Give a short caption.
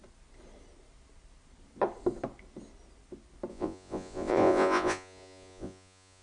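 Two power meter pedals, one black and one silver, handled and turned over in the hands: scattered clicks, knocks and rubs of the pedal bodies against each other and the tabletop, coming in short clusters.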